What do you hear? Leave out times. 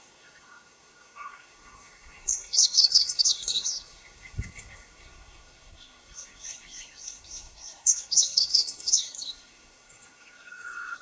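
Small songbirds singing outdoors.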